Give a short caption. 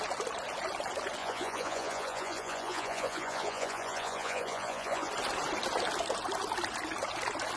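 Water from a bamboo fountain spout pouring and trickling steadily into a basin.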